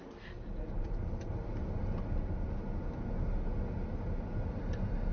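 Car on the move: a steady low rumble of engine and road noise, with a few faint clicks.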